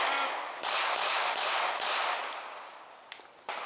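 Handgun fire from several shooters at once: about eight uneven shots, the loudest five packed into the first two seconds and a few weaker ones near the end, each followed by a long echo.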